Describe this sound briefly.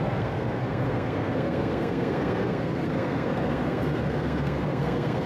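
Airbus A321 jet engines at takeoff thrust during the takeoff roll, liftoff and climb-out: a loud, steady jet noise.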